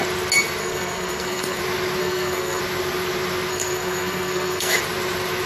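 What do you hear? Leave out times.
A serving spoon clinking and knocking against the pan and a glass bowl as paneer curry is spooned out: about eight short, sharp clinks spread out.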